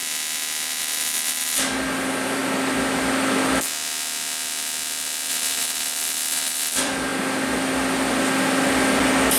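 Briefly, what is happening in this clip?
TIG welding arc on aluminium sheet, buzzing and crackling steadily while the panels of a fuel cell box are tacked together.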